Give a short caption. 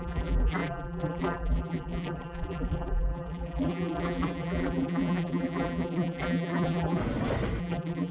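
Indian Railways express coaches pulling out of a station, wheels clattering over rail joints and points in an uneven run of clicks.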